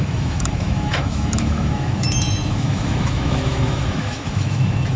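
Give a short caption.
Steady low rumble of street traffic.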